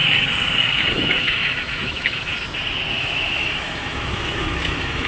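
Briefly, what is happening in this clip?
Motorbike and scooter traffic running past, a steady engine rumble.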